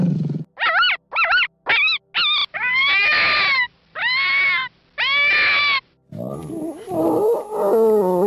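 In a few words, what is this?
leopard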